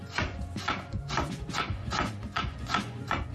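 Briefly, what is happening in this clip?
Kitchen knife slicing a green onion on a cutting board.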